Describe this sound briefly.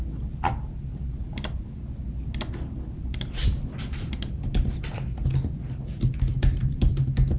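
Typing on a computer keyboard.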